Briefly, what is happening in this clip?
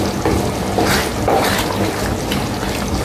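Wooden spatula stirring a tomato, onion and pepper sauce cooking in a frying pan, with short light knocks against the pan at irregular moments over the soft sizzle of the sauce.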